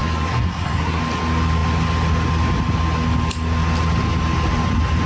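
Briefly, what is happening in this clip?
A steady low mechanical hum, like a running fan, with a few faint clicks of scissors snipping through the small plastic fasteners that hold a coil rubber car mat to its cardboard.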